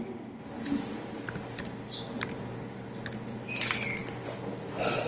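Computer keyboard typing: scattered key presses and clicks, with a louder short noise near the end.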